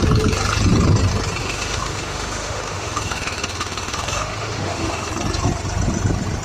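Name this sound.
truck engine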